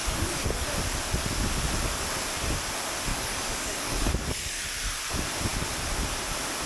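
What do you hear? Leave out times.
Waterfall pouring into a plunge pool: a steady rush of falling water, with wind buffeting the microphone in uneven low gusts.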